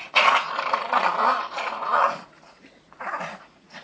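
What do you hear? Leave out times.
Staffordshire bull terriers growling and barking in rough play over a coconut, in repeated irregular bursts with short pauses between. A few sharp knocks are mixed in.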